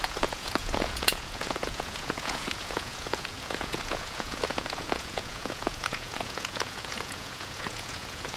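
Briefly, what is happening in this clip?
Rain falling on a tarp shelter: a steady hiss of rain with many sharp drop taps scattered throughout.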